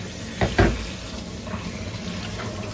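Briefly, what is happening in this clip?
Kitchen faucet running into a stainless steel sink, the stream splashing over bell pepper halves being rinsed.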